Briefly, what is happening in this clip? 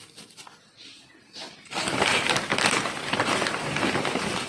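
Timothy hay rustling and crackling as a hand stirs and grabs it, in several bursts.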